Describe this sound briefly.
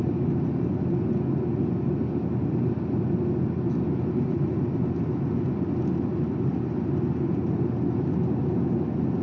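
Steady cabin noise inside a Boeing 737-800 climbing out after takeoff: the even drone of its CFM56-7B jet engines mixed with the rush of airflow past the fuselage. The noise is heaviest in the low range and stays the same throughout.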